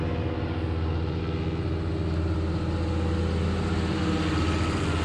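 John Deere tractor engine running steadily under load, driving a MacDon R116 disc mower through standing rye: a constant engine drone with a strong low hum.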